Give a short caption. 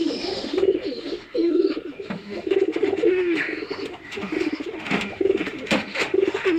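A flock of fancy pigeons cooing: many low, rolling coos overlap continuously. A faint high chirping repeats above them, with scattered clicks.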